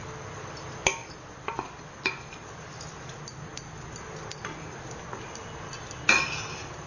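Wooden spatula knocking and scraping against a metal kadai while paneer cubes are pushed around in a little oil: scattered sharp clicks and taps, with a short scrape about five and a half seconds in.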